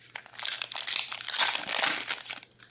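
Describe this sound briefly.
Plastic wrap, cardboard and foil crinkling and tearing as a sealed trading-card box is cut open with a box cutter, its packs taken out, and a foil card pack torn open, in three spells of rustling.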